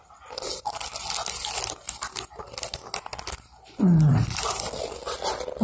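Dog chewing dry kibble from a hand, a run of crisp crunches and clicks starting about half a second in. A short, low vocal sound, the loudest thing here, comes about four seconds in.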